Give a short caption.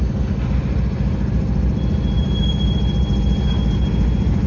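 Loaded freight train of covered hopper cars rolling past with a steady low rumble.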